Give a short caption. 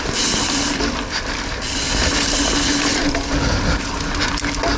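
Kona Honzo mountain bike ridden fast along forest singletrack: tyres rolling over dirt and roots, with frequent sharp knocks and rattles as it goes over bumps, and wind rushing on the bike-mounted microphone.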